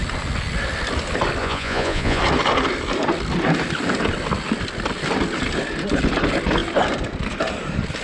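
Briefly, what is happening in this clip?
Mountain bike riding fast down a dirt trail: knobby tyres rolling and skidding over dirt and rocks, the bike clattering over bumps, with wind buffeting the microphone.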